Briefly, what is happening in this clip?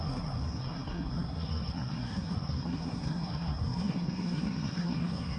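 Outdoor creekside ambience: a steady high insect drone.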